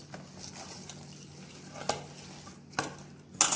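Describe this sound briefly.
Dough being kneaded by hand in a stainless steel bowl: irregular knocks, clatters and scrapes of the steel bowl as the dough is pressed and turned in it, with a few louder knocks.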